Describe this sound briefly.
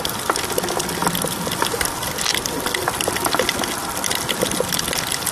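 Underwater sound of water on a shallow coral reef.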